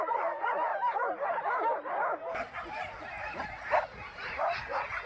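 Several canicross dogs yelping, yipping and whining excitedly at once, many short high calls overlapping: the clamour of dogs eager to run at a race start. A low rumble joins about halfway through.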